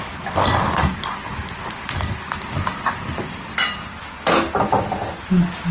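Table-side serving sounds: a knife crunching through a crusty burger bun on a plate, a drink pouring from a jug into a glass, and scattered clicks and knocks of knife, glass and plates on the wooden table, with one sharp knock about two-thirds of the way in.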